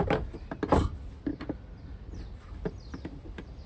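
Flat screwdriver prying the plastic cover off a robot mower's top housing: a few sharp clicks and a louder snap about a second in, then fainter ticks and squeaks of plastic.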